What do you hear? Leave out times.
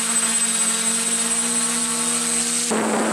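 Multirotor drone's brushless motors and 11-inch propellers humming steadily in flight, with a thin high whine above the hum.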